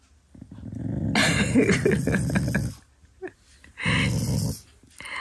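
Black Shiba Inu growling: one long growl of about two seconds that builds and turns rougher, then a shorter growl about four seconds in. It is the dog's affectionate, demanding growl, not an angry one.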